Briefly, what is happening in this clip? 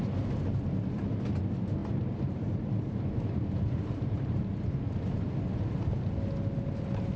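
Loud cabin noise inside a Boeing 787-8 landing: a steady deep rumble of engines and rushing air through the fuselage as it comes over the threshold and rolls out on the runway.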